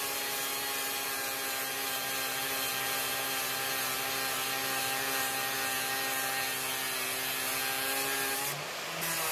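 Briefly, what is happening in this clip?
Corded angle grinder grinding down weld beads on a wood stove's metal body: a steady whine with the disc's grinding hiss as it smooths the welds.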